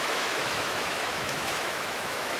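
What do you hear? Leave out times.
Steady wash of choppy lake water, with a few faint splashes from a grizzly bear diving and surfacing in it.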